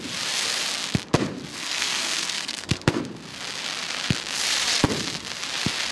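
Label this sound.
fireworks cake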